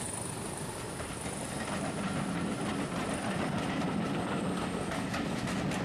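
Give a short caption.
BR Class 20 diesel locomotive, with its English Electric eight-cylinder engine, approaching and running past at the head of a train of coaches.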